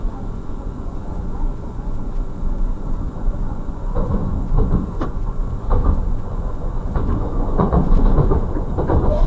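Class 628 diesel railcar running along the line, heard from the driver's cab: a steady low running rumble with a faint engine hum. From about four seconds in, the wheels knock and clatter repeatedly over rail joints and points.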